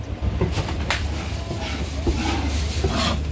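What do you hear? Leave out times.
Scattered knocks of a cleaver on a thick wooden chopping block, over a steady low hum.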